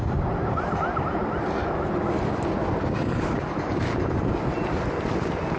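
Wind buffeting a phone's microphone: a gusty, unsteady rumbling noise with no engine or voice standing out.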